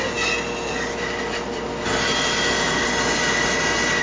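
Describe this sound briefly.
Band saw running, its blade cutting a curve through a thick spalted-wood board.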